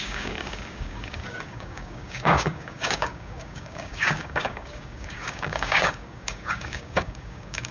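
Pages of a spiral-bound lathe manual, held in clear plastic sleeves, turned by hand: a string of irregular crinkling rustles, with the sharpest and loudest about two and a half seconds in.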